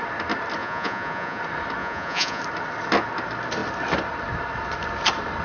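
A steady machine hum, with a handful of sharp knocks and taps from a person shifting and stepping on a hot tub's edge, the loudest a little before the middle and about two-thirds of the way through.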